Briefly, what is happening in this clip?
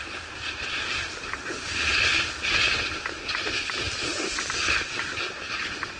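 Skis sliding and scraping over packed, tracked snow on a downhill run.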